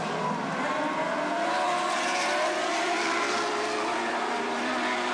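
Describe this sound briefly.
A pack of winged lightning sprint cars running around a dirt oval, several engines revving at once with overlapping engine notes rising and falling.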